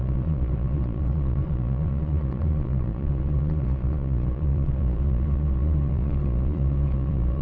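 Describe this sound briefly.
A road vehicle driving at a steady speed, a continuous low rumble of engine, tyre and wind noise with a faint steady hum above it.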